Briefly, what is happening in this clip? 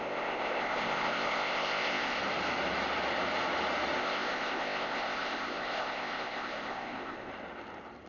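Funke silver fountains, small F1 ground fountains, burning with a steady hissing rush of spraying sparks.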